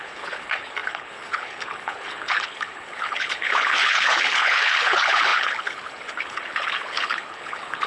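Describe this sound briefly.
A red deer hind wading and wallowing in a muddy pool.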